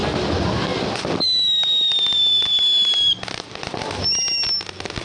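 Ground firework going off: it hisses as it sprays, gives a high whistle lasting about two seconds, then breaks into rapid crackling with a short higher whistle about four seconds in.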